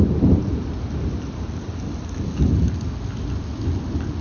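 Rolling thunder rumbling deep and low, loudest in the first half-second and swelling again about two and a half seconds in before easing off, over steady rain.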